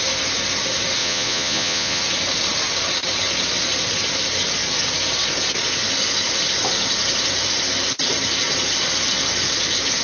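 Kitchen tap running steadily into the sink, a constant hiss of water.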